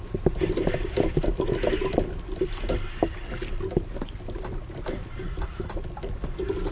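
Water lapping and slapping against the hull of a plastic fishing kayak, with scattered small knocks and clicks.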